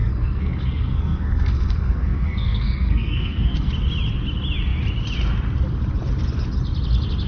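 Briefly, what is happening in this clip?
Songbirds chirping and singing, short calls and trills one after another, over a steady low rumble.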